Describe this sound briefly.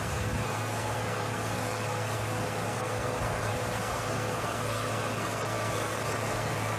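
John Deere 4040 tractor's six-cylinder diesel engine running steadily as it pulls a New Holland 640 round baler that is picking up and baling a hay windrow.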